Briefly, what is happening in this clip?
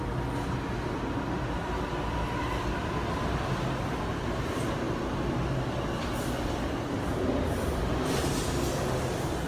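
NJ Transit electric multiple-unit commuter train passing close by at speed: a steady rush and rumble of wheels on rail with a faint steady whine and light clicks.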